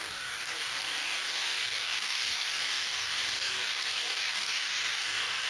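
HO-scale model freight train passing close by, its locomotives and then freight cars rolling over the track. It makes a steady, hiss-like rattle of many small metal wheels on the rails that grows slightly louder.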